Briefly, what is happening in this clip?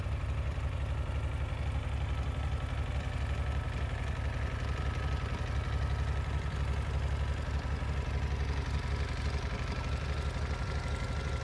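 Farmall 706 tractor engine running steadily at low throttle as the tractor is driven slowly across grass, a heavy, even rumble.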